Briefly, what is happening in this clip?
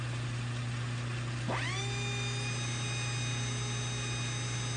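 Metal lathe running with a steady low hum.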